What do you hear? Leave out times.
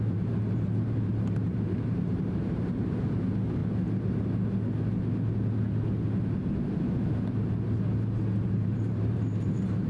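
Steady cabin drone of a Boeing 767-300 airliner taxiing at low engine power, heard from a passenger seat: a low hum that wavers now and then, with a few faint ticks.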